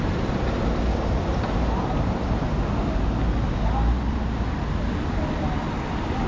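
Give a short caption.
City street ambience on a pedestrian boulevard: a steady hum of distant road traffic with indistinct voices of passers-by and occasional low rumbles.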